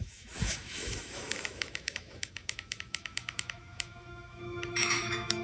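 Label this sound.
remote control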